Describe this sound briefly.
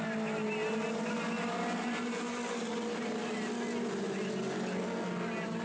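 A pack of mini stock race cars' four-cylinder engines running hard on a dirt oval, the combined engine note rising and falling in pitch as the cars run down the straights and back off for the turns.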